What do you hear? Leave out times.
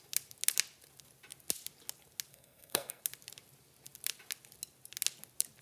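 Wood fire crackling.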